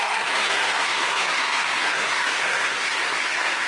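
A large crowd applauding, the clapping slowly dying away.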